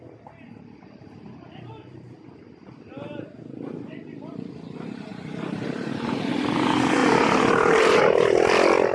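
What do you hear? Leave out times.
Dirt bike engines passing close by on a narrow trail.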